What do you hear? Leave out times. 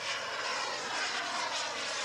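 The King Tech turbine of a radio-controlled Carf Model Viper Jet, running at power as the model makes a pass overhead.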